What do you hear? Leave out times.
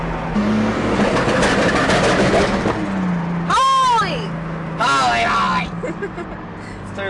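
Turbocharged BMW E46 engine heard from inside the cabin, accelerating hard through the gears.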